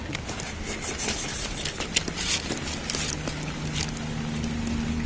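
Thin dried-coconut shavings dropped onto grease paper in a small skillet and pushed around by hand: soft, irregular pattering and paper rustling.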